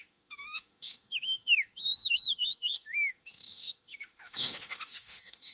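Oriental magpie-robin (kacer) calling: a run of quick, swooping whistled notes, turning in the second half to harsher, scratchy calls, with a thin steady high tone behind the first half.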